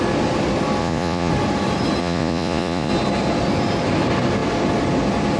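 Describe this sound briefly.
Heavy forging machinery running: a steady, dense mechanical noise with a few held whining tones and no distinct hammer blows.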